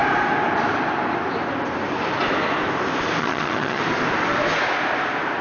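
Steady rushing noise in an indoor ice rink, with a few short scrapes of skate blades on the ice as the goalie moves in the crease.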